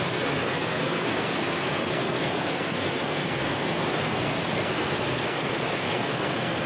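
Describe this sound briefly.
Waterfall and the rocky stream below it rushing over boulders: a loud, steady rush of water.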